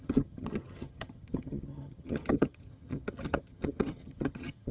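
Scissors cutting through a cardboard box flap: a string of short, irregular snips and crunches.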